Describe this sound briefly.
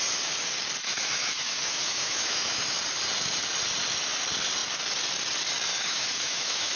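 Dry-ice blasting gun firing a continuous jet of compressed air and dry-ice pellets against wooden siding: a loud, steady hiss as it strips an old wood-glaze coat off the boards.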